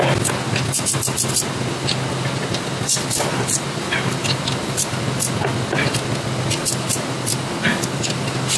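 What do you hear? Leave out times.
Sharp metallic clicks and clinks of a wrench working the nuts that hold a rear axle shaft's retainer to the axle housing flange, scattered irregularly.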